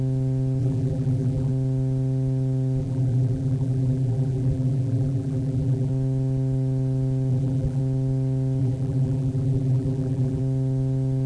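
Steady low electrical hum with a stack of even overtones in the aircraft's intercom audio feed, with no voice on the line. The engine and wind noise are not heard.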